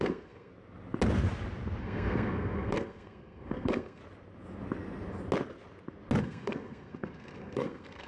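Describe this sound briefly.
Aerial fireworks going off.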